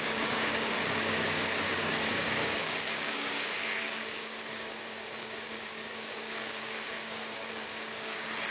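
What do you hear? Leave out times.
Pressure washer running, its high-pressure jet spraying water onto brick and concrete: a loud, steady hiss over a steady motor hum.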